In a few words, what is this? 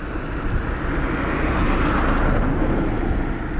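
woodpecker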